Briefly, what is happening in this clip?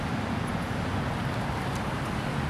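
Road traffic driving through an intersection: a steady hiss of tyres and engines.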